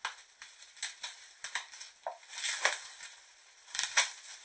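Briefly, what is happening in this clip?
Packaging being pulled and torn off a set of books by hand: continuous crinkling and crackling, with louder bursts now and then.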